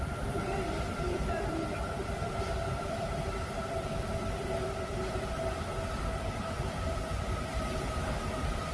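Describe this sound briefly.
Paris Métro MP05 rubber-tyred train running through a tunnel.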